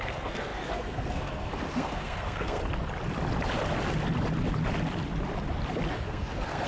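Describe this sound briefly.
Steady wind rushing across the microphone over sea waves lapping.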